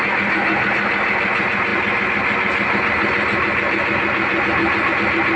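A motor running steadily: an even mechanical hum with a loud hiss over it.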